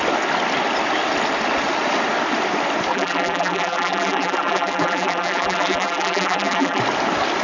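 Steady rush of a river's current running over shallow stones.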